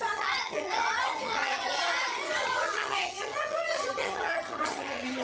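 A crowd of young children's voices calling out and chattering over one another, in a hall.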